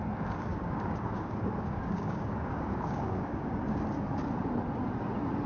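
Steady road-traffic noise from freeway traffic, an even rushing hum with no single vehicle standing out.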